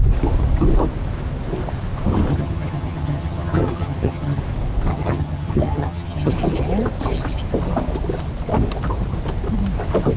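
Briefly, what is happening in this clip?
Water lapping against a fishing boat's hull, with scattered light knocks and taps of gear on the deck.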